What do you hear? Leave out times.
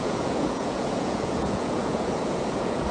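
Steady rushing of river water over a small cascade.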